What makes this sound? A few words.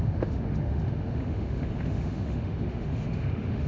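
outdoor rumble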